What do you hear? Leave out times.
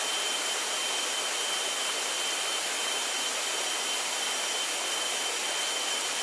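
Small waterfall and stream rushing as a steady, even hiss.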